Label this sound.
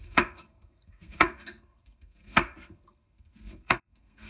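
peeler, knife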